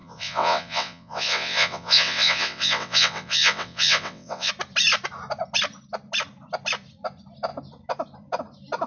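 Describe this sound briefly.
Chukar partridge calling.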